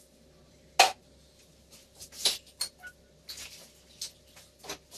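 Metal hand tools clinking and knocking on a backhoe loader's gearbox being taken apart: one sharp knock about a second in, then a scatter of lighter clicks and taps. A faint steady hum runs underneath.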